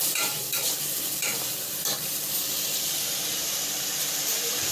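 Masala paste sizzling in hot oil in a kadai while a spatula stirs it, with four sharp clicks of the spatula against the pan in the first two seconds. The masala is being fried until its oil separates.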